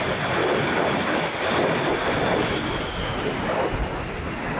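Twin General Electric TF34 turbofan engines of a USAF A-10 Thunderbolt II in flight: a loud, steady jet roar with a high fan whine over it. The whine drops slightly in pitch near the end.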